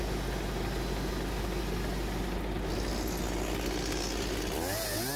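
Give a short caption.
Two-stroke chainsaw cutting dead ash logs in bursts.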